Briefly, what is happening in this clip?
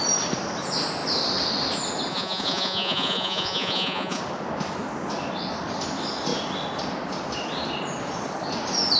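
Several songbirds singing at once in a busy, overlapping chorus of fast high chirps and trills over a steady outdoor hiss.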